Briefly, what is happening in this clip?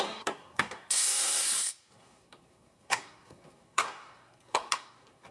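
Plastic wheel-opening molding being pulled off a Ford Explorer's wheel arch: a quick run of clicks and snaps as it unclips from its retainers.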